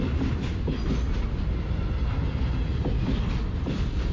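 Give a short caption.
Covered freight wagons rolling past at close range, their wheels clacking irregularly over the rail joints and the crossing.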